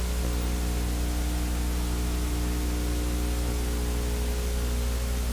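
Steady electrical mains hum with a constant bed of hiss, the noise floor of a soundless film or tape transfer. There is no live game sound.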